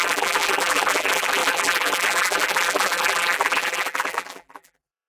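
A roomful of people applauding, many hands clapping at once; it cuts off abruptly near the end.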